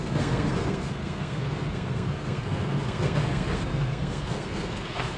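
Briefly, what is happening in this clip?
Toyota RAV4 driving on a wet, broken road, heard from inside the cabin: a steady low rumble of engine and tyre noise.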